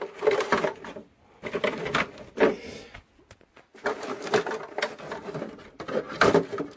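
Hard plastic RC monster-truck body shell being handled and pushed down onto the chassis: irregular knocks, clicks and scraping plastic in a string of short bursts.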